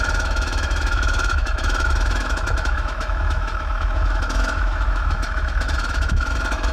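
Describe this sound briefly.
Dirt bike engine running steadily at low speed on the move, with heavy wind rumble on the microphone.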